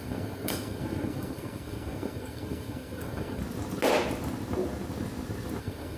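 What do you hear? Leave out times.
Wood fire of split logs burning in a fireplace.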